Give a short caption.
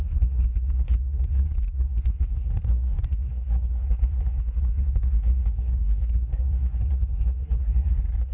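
Wind buffeting the microphone of a handlebar-mounted camera on a moving road bike: a steady, loud low rumble.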